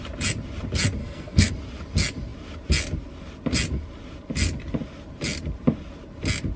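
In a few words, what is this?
hose clip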